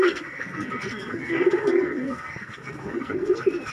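Domestic pigeons cooing softly, several low wavering coos coming and going.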